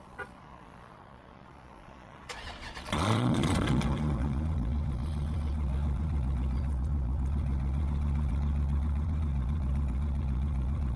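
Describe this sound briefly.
2019 Dodge Charger Scat Pack's 6.4-litre HEMI V8 with its mufflers deleted, started up.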